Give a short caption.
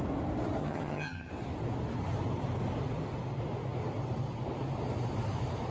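A JR freight train passing through a station at speed: the electric locomotive's noise grows louder as it approaches, and after a brief dip as it goes by, the container wagons roll past with a steady low rumble and wheel noise on the rails.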